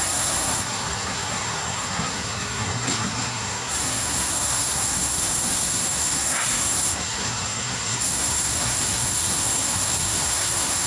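Steady outdoor ambience of insects buzzing in a continuous high drone over a low, even background rumble, with two faint ticks about two and a half and six seconds in.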